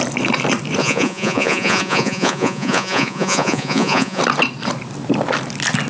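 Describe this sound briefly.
Close-miked wet chewing and lip smacking of a mouthful of kielbasa sausage with saucy, cheesy lasagna: many small wet clicks and squelches without pause.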